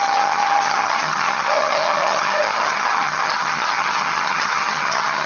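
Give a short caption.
Audience applauding steadily, with voices in the crowd holding long cheers over it.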